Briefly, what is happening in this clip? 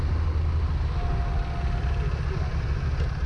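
Onboard engine and road sound of a vehicle in city traffic: a steady low engine rumble while stopped.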